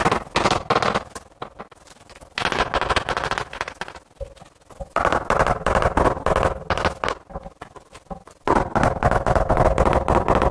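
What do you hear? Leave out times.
Rubber mallet tapping a ceramic wall tile to bed it into the tile adhesive, in about five quick bursts of rapid taps with short pauses between them.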